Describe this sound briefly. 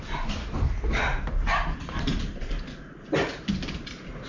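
A dog barking repeatedly in a string of short, sharp barks.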